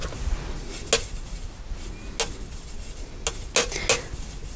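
Watercolour brush mixing paint on a metal palette tin, its ferrule and handle clicking against the tin five times over faint scrubbing of the bristles; the fourth click is the loudest.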